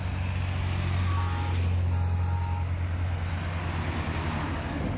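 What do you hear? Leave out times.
Heavy diesel trucks driving past close by with a loud, steady engine rumble.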